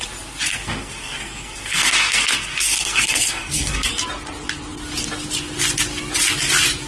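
Scattered soft rustles and taps of pastry dough being cut and folded by hand on a work surface. A low steady hum comes in about halfway.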